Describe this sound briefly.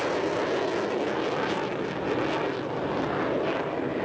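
Jet noise from an F/A-18 Hornet fighter's twin engines as it pulls up from a low pass and climbs away.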